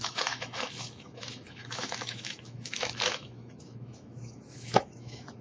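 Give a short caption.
Foil Pokémon booster pack wrapper crinkling as it is handled, in several short bursts.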